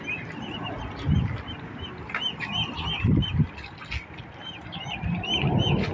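A flock of young white ducks peeping constantly, with many short, high, arched peeps overlapping one another. A few low bumps stand out, the strongest about three seconds in.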